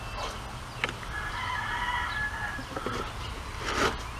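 A rooster crowing once, a call lasting about a second, starting a little after a second in. Light knocks sound around it as the plastic aFe intake tube is worked onto the throttle body.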